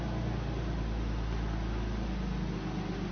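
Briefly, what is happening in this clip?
BMW E36 engine running steadily just after starting on jump batteries, its low drone shifting slightly in pitch a few times.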